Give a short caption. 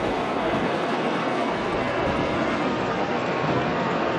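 Steady rush of water.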